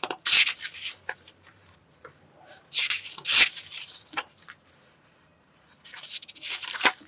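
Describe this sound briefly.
Paper pages of a paperback book being turned by hand: repeated rustles and swishes of paper.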